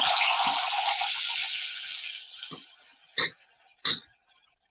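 Black beans sizzling as they go into hot rendered bacon fat in a pan, the hiss dying down over the first two seconds or so. Then a few sharp taps as the beans are knocked out of their plastic container.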